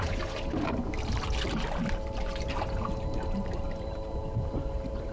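Water splashing and trickling at a fishing boat's side as a snapper is hauled up and handled, with a steady machine hum and a low rumble underneath.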